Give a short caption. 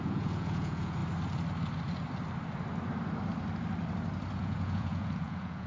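Bucket truck engine running to power the boom.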